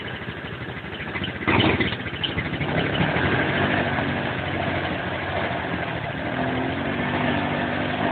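A quad bike's engine runs at low speed as the machine crawls up a muddy, rutted trail. The engine comes through more clearly from about three seconds in and holds a fairly steady note. A single sharp thump stands out about one and a half seconds in.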